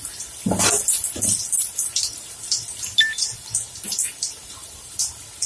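Hot oil crackling with scattered small pops around besan-battered potato balls deep-frying in a kadai. About a second in there is a louder scrape or knock, from the wire skimmer turning them.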